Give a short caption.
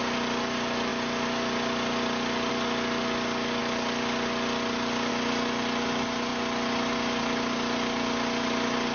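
Engine-driven machinery of an aquatic weed harvester and shore conveyor running steadily with a constant whine while unloading cut weeds.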